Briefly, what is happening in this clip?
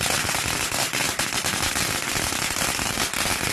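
A long string of firecrackers going off in rapid, continuous cracks.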